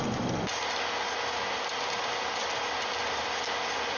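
A few faint, scattered small clicks of lead pellets being pressed into the Gamo Swarm Maxxim's plastic rotary magazine and the clip being turned to the next hole, over a steady low hiss.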